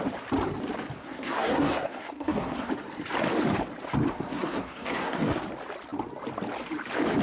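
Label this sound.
water splash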